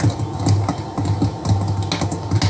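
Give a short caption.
Thick blended citrus pulp pouring from a blender jug into the neck of a plastic water bottle: faint, irregular small clicks, taps and soft plops throughout.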